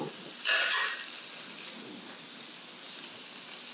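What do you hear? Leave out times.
Tofu sizzling steadily in a frying pan with oil and lime juice.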